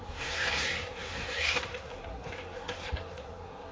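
Fishing gear being handled: two short rustling, rubbing sounds about half a second and one and a half seconds in, the second with a brief rising squeak, over a steady electrical hum.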